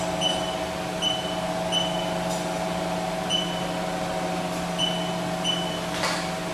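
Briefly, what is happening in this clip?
Short high beeps from a touchscreen control panel, one per key tap, coming irregularly as setpoint numbers are typed in, over a steady low electrical hum.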